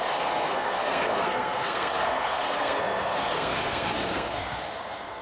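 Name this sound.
steam train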